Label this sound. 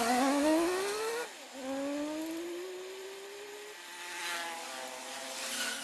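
motorcycle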